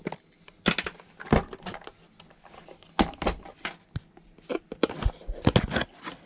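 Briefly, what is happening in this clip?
Handling of a small cardboard product box and a paper instruction leaflet: irregular small knocks, taps and rustles.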